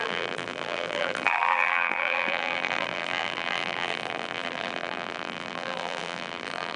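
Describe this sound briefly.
A basketball dribbled and bouncing on a hardwood gym floor during play, with players' voices calling out and echoing around a large gym.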